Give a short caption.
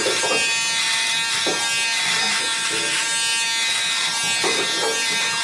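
Philips Series 5000 (BT5200) beard trimmer running, a faint steady electric buzz as it cuts through beard hair.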